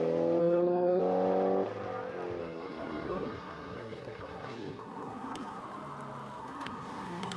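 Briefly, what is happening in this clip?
Mitsubishi Lancer Evo 8's turbocharged four-cylinder engine accelerating hard uphill in a hill-climb run, the revs climbing and breaking at several gear changes.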